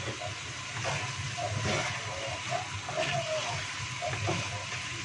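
Wooden spatula stirring and scraping diced food around a wok over low sizzling, with a few light knocks of the spatula against the pan.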